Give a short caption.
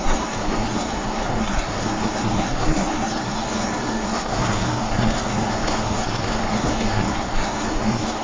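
A raccoon eating from cat food bowls: irregular clicks, crunches and light knocks of chewing and of the bowls being handled, over a steady electrical hum.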